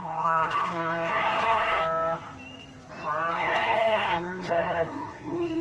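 Sheep bleating: long, wavering bleats, several overlapping, with a brief lull about halfway through.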